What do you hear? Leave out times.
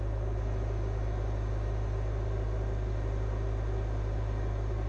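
Broderson IC-35 carry deck crane's engine running steadily, a loud, unchanging low drone, while the crane's hydraulics hoist its own front axle back up on a strap.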